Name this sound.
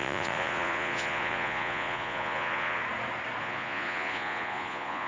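vehicle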